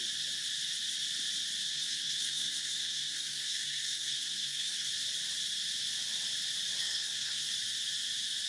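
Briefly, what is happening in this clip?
Steady, high-pitched chorus of forest insects droning at an even level without a break.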